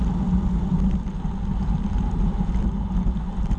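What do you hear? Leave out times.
Steady wind rush on a bike-mounted camera's microphone, with low rumble from the tyres rolling on tarmac as the bicycle moves along at speed.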